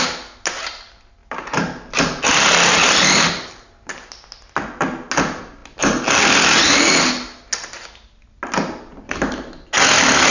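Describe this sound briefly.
Cordless impact driver with a long 9/16 socket backing out a mobility scooter's wheel bolts.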